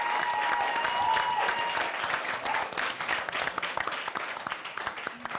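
Studio audience and talk-show guests applauding, the clapping thinning out toward the end.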